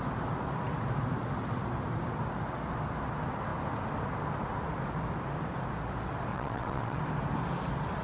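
A small bird gives short, high chirps about ten times, singly and in quick pairs and threes, over a faint, steady low rumble.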